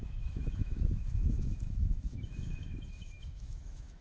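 Wind buffeting the microphone: an uneven low rumble that eases off near the end. A faint, thin, steady high note sounds in the background for a few seconds.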